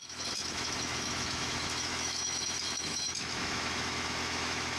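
Tractor engine running steadily, driving a tractor-mounted hydraulic log splitter. A high rattling hiss rides over it for the first three seconds or so, then stops sharply.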